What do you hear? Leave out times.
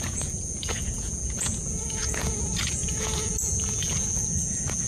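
A steady high-pitched insect chorus.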